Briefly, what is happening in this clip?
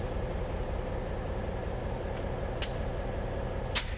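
Diesel switcher locomotive's engine idling steadily with a low, even pulse and a steady hum. A few sharp clicks cut through it.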